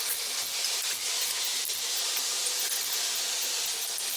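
Steady hiss with faint, irregular light clicks from a hand socket ratchet snugging a connecting-rod cap bolt, part of tightening the rod bolts evenly in stages.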